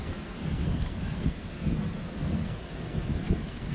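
Wind buffeting the camera's microphone outdoors, a low, uneven rumble with no distinct events.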